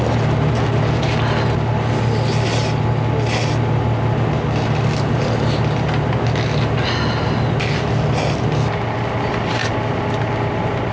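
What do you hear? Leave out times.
A person eating ramen: short slurps of noodles and broth from a foil tray, with a few light clicks of utensils.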